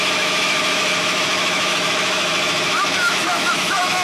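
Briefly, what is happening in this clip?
Live rock band's amplified instruments holding a loud, steady drone without drums, with a voice wailing in a few short up-and-down glides over it.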